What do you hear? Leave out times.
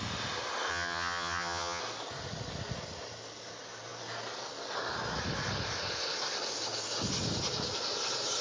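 Dry ice blaster running at 30 PSI on plastic grille trim: a continuous hiss of compressed air and ice pellets that swells and eases as the nozzle moves.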